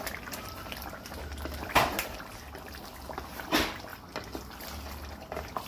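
Wooden spoon stirring thick beef curry sauce in a stainless steel pot, the sauce sloshing wetly. The spoon knocks against the pot twice, sharply, about two seconds and nearly four seconds in, the first knock the louder.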